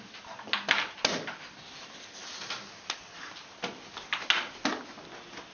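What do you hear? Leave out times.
Irregular sharp clacks of chess play: wooden pieces set down on boards and chess clock buttons pressed in quick succession by several rapid-chess players at once.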